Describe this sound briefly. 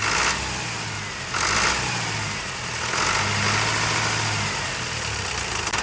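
Engine running.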